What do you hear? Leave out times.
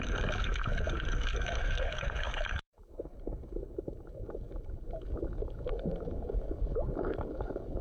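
Muffled underwater sound picked up by a camera held below the surface: water movement and bubbling around snorkelers.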